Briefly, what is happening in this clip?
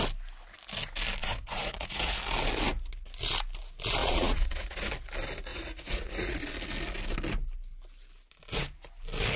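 Circular Velcro hook-and-loop patches being peeled off a Velcro board one after another.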